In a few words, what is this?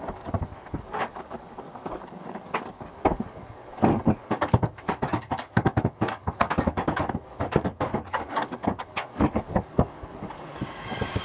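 angle grinder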